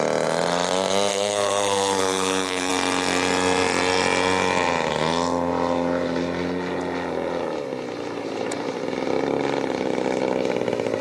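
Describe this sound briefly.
Engine and propeller of a 104-inch Slick RC aerobatic plane in flight. The pitch and loudness rise and fall as it climbs, dives and passes.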